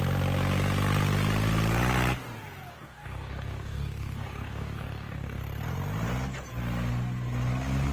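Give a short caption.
Diesel tractor engine revved hard under load, trying to pull a stuck trolley out of mud.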